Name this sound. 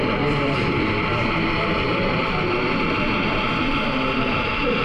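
model train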